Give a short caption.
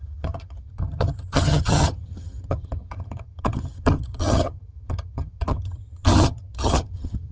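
Cordless impact driver with a 10 mm socket running in a string of short bursts, backing out the bolts of a fuel pump access cover.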